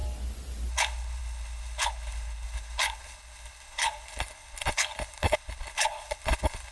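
Pendulum wall clock ticking steadily, one tick a second, eight ticks in all. A faint low hum sits under the first half.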